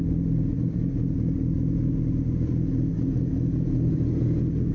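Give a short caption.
A 2008 Suzuki B-King's 1,340 cc inline-four engine idles steadily through an SC Project aftermarket exhaust, loud.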